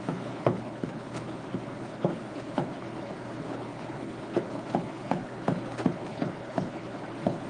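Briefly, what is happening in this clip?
Chef's knife slicing shiitake mushrooms on a cutting board, the blade knocking on the board with each cut, over a steady background hum.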